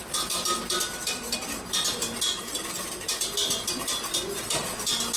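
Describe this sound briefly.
Wire whisk rapidly clicking and scraping against the inside of a stainless steel saucepan, whipping egg yolks with passion fruit over gentle heat to build a hollandaise-style emulsion.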